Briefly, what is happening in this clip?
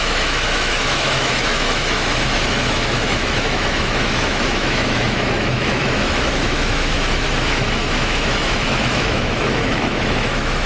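Jelcz 120M city bus's diesel engine running steadily at low speed inside a drive-through bus wash, under a constant rushing noise from the wash's water and machinery.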